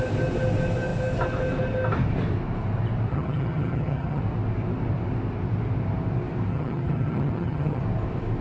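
Inside an MTR M-Train car, the door-closing warning tone sounds steadily for the first two seconds while the doors slide shut, ending with a knock as they close. Then a steady low rumble of the train car follows, with a faint hum joining about six seconds in.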